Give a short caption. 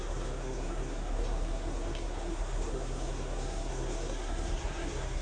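Shower spray running steadily, water pouring down, with a steady low hum beneath.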